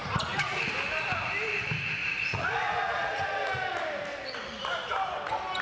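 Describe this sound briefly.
A basketball bouncing on a hardwood gym floor, with repeated low thumps, under players' excited shouts, whoops and laughter echoing in a large hall.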